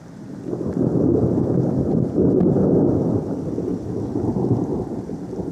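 Thunder: a deep rumble builds from about a second in, peaks with a sharp crack near the middle, then rolls on and slowly dies away.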